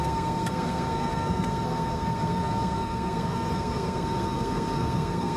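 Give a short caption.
Eurocopter AS350 B3 helicopter's Turbomeca Arriel 2 turboshaft engine and rotor running, heard inside the cabin: a steady high turbine whine over a dense rumble.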